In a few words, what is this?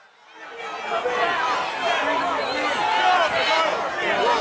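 crowd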